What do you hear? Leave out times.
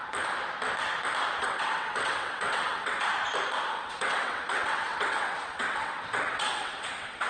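A table tennis ball clicking off the bats and table in fast rallies: runs of quick, evenly spaced clicks, broken by short pauses between points.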